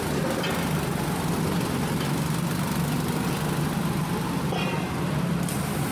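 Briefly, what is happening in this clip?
Go-kart engines idling together in the pit lane, a steady drone.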